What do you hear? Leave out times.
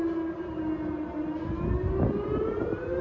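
Outdoor tornado warning sirens wailing, several at once and out of step.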